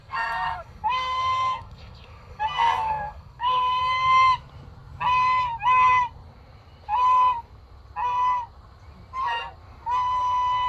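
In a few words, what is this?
goose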